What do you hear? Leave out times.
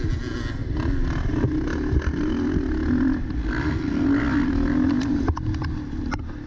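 Motocross bike engine heard from the rider's onboard camera during a race, revving up and down as the throttle opens and closes, with wind noise and a few sharp knocks.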